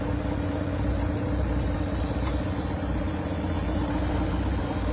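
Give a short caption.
An engine running at a steady pitch.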